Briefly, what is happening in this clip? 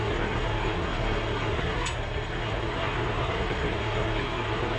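A cordless grease gun runs in three spells with a ratcheting pump sound, pumping grease into the loader grapple's fittings.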